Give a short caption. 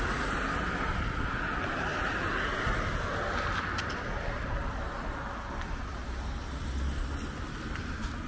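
Street traffic: a steady wash of car engine and tyre noise from vehicles going by.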